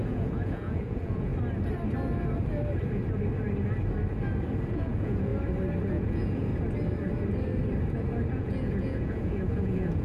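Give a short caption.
Steady road and tyre noise with engine hum inside a moving car's cabin.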